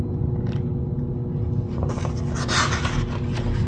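A page of a paperback picture book being turned by hand: a soft paper rustle about halfway through, over a faint low steady hum.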